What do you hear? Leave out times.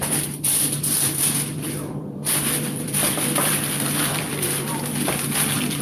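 Aluminium foil sheet rustling and crinkling in irregular bursts as it is pulled from a pop-up box and pressed down over a plate to cover it.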